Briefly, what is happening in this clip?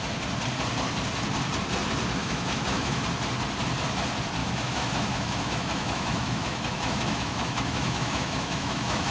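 Three-screen vibrating sieve running, a steady mechanical rattle over a constant low hum as grain is shaken through its screens.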